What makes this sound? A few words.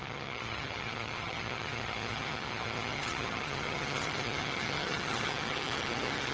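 freight train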